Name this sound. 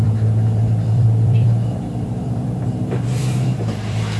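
rumble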